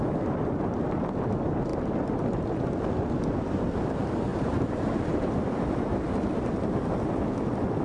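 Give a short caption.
Wind buffeting the microphone of a bike-mounted camera while riding, a steady heavy rush with no change throughout.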